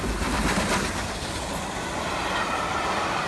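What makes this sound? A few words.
steam train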